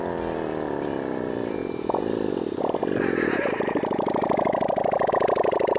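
Small V-twin motorcycle engine: its note falls as the bike slows and rolls to a stop, then settles into a steady, pulsing idle.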